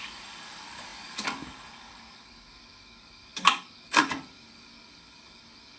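Studer C37 tape recorder's transport keys and mechanism clunking: a light click about a second in, then two loud clunks about half a second apart as the play key is pressed and the transport engages. After that the machine runs faintly and steadily.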